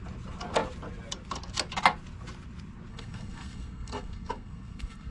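Irregular small clicks and rustling as wires are handled and their connectors pushed onto the terminals of an air-conditioner compressor contactor, over a low steady hum.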